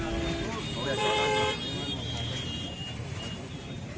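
Vehicle horns honking in short blasts, two plainly and a fainter third, over the talk of a crowd.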